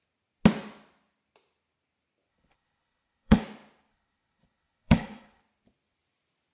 20x12x29 - Tupperware Perc 02
Spoon hitting tupperware container. Sounds like a muted snare
Percussion, Plastic, shplock, Tupperware